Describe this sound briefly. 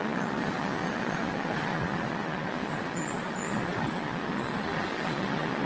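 Steady city road traffic: a constant rush of passing vehicles.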